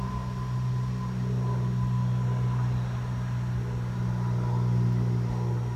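A steady low machine hum, swelling a little toward the middle and easing off near the end.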